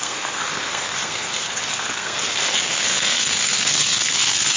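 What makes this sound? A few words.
garden hose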